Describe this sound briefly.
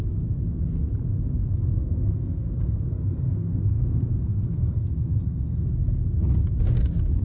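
Low, steady road and engine rumble heard from inside a car driving slowly through city streets.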